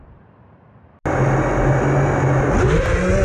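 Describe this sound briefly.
Onboard audio of an Armattan Chameleon FPV quadcopter.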